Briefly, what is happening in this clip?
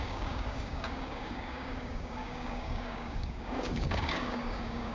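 Mountain bike rolling over paving, heard from a handlebar-mounted camera: low wind rumble and tyre noise.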